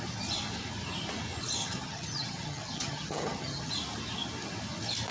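Small birds chirping in short falling calls over a steady low outdoor rumble, with two sharp slaps of a jump rope on the pavement, about three seconds in and near the end.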